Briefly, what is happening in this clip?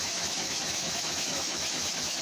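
Weaving looms running: a steady, fast, even mechanical clatter over a loud hiss.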